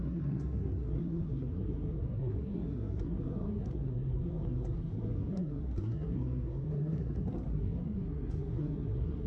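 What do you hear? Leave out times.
Polaris RZR side-by-side's engine running under way, its pitch rising and falling as the throttle opens and closes.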